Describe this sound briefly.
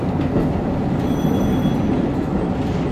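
KiHa 54 diesel railcar running along the track, heard from on board: a steady low rumble with occasional clicks from the wheels.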